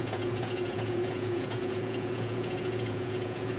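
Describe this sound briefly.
Tractor engine running steadily under load while pulling a Kromexim tine stubble cultivator through dry soil, with a constant clatter and rattle from the cultivator's steel frame and tines.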